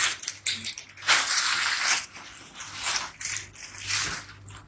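Irregular rustling and crunching noises in short spells of a second or less, over a faint steady low hum.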